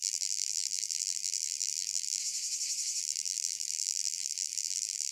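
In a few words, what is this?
cicada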